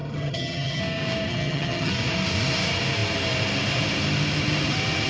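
Motorcycle engine running and revving. It fades in at the start and holds steady, and its pitch wavers up and down near the end.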